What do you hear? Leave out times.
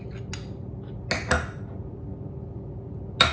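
A spoon clinking and scraping against small ceramic bowls and a glass mixing bowl as sauces and spices are tipped in, with the small bowls set down and stacked.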